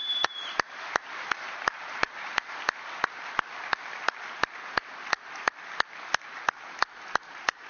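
Audience applauding, with one person's hands clapping close to the microphone in an even beat of nearly three claps a second that stands out over the crowd. A brief high tone sounds near the start, and the claps and applause die away near the end.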